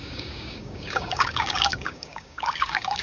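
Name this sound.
water splashing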